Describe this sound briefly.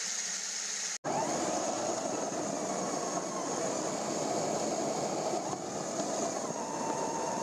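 Henglong 1/16 Type 99 RC tank's Tamiya 540 electric motors and gearboxes running at speed with the tracks, a steady high whine over a dense mechanical whirr.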